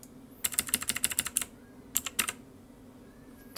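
Computer keyboard keys tapped in a quick run of about ten presses in a second, then two more taps and a last single one, over a quiet room hum.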